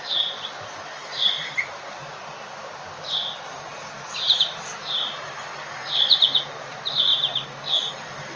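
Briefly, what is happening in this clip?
Small birds chirping in woodland: short high chirps repeated many times.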